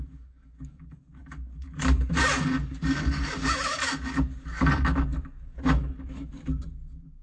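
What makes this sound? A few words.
hand work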